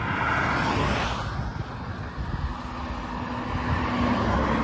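Road traffic passing, with wind noise on the microphone; one vehicle swells past about a second in.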